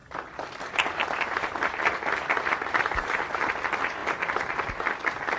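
Audience applauding: the clapping starts about half a second in and carries on steadily.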